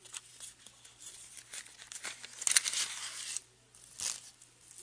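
Packaging being handled: a cardboard box flap opened, then a clear plastic bag crinkling as LED strips and their wires are pulled out. The rustling is loudest from about two to three and a half seconds in, with a few light clicks.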